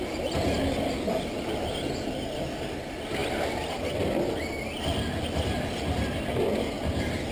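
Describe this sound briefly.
Several radio-controlled off-road cars racing on a clay track: a continuous run of small motors and tyres, broken by scattered sharp knocks as cars land from jumps and hit bumps.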